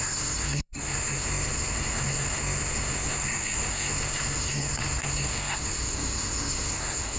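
Steady high-pitched drone of insects, with a run of rapid, evenly repeated chirps for a few seconds after the start and a few faint ticks later. The sound cuts out for an instant about half a second in.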